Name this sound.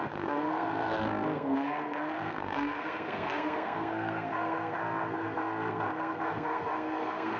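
car engine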